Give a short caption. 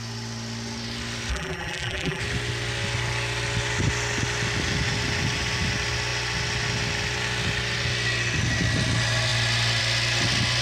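Subaru's small four-cylinder engine idling steadily after a cold start.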